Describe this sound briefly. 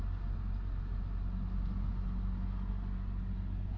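Semi-truck's diesel engine running steadily while driving.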